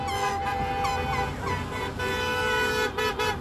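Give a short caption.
Many car and truck horns honking at once from a passing line of vehicles, several held blasts at different pitches overlapping over the sound of the traffic.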